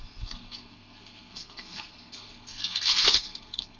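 Clear plastic packaging rustling and crinkling as it is picked up and handled, with a louder crinkle about three seconds in.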